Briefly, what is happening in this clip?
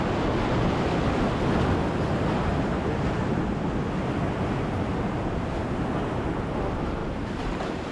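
Steady, loud rushing of creek whitewater, with wind noise on the microphone.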